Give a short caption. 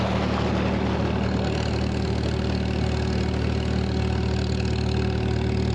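Farmall M tractor's four-cylinder engine running at a steady speed, belt-driving a flood-water pump, with water gushing from the pump's outlet pipe into the creek.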